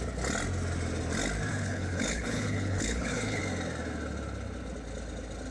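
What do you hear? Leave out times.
Old Scania straight-six turbodiesel truck engine running just after a cold start, revved several times.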